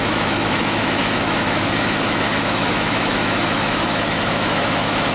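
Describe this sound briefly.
Ingersoll-Rand DM45 blast hole drill running steadily: its Cummins N14 diesel engine and air compressor make a loud, even noise over a steady low hum.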